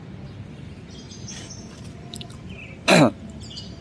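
A person gives one short cough about three seconds in, over faint bird chirping.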